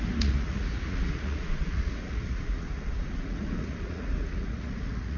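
Butane lighter flame burning steadily under a pin gripped in pliers, a faint even hiss as the pin is heated for a hot-pin test. There is one short click about half a second in.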